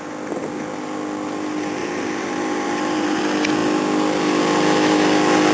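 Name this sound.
vehicle engine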